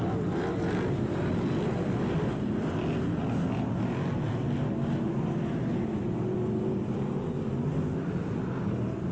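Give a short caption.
A pack of BriSCA F1 stock cars' V8 engines racing, loud and continuous, with several engine notes rising and falling as the cars rev through the bends.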